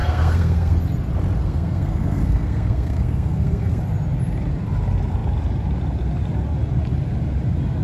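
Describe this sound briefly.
Road traffic.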